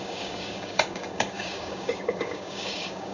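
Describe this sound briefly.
A few light clinks of kitchen utensils and pans.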